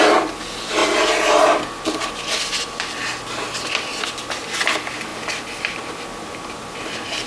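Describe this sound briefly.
Paper being folded and creased by hand on a tabletop: scattered rustling and rubbing as fingers press and run along the folds.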